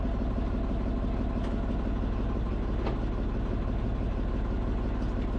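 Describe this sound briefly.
Outrigger boat's engine running steadily at a constant trolling speed, one even note throughout.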